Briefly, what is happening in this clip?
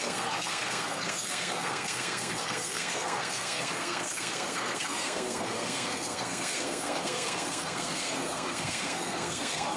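Posamenter ribbon loom running, its punched-card (Jacquard) head and weaving mechanism keeping up a fast, even, rhythmic clatter.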